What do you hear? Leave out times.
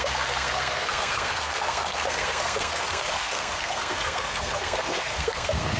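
Shallow stream flowing briskly over stones and pebbles: a steady babble of running water.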